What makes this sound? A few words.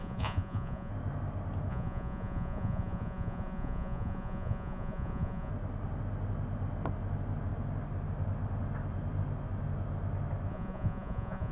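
washing machine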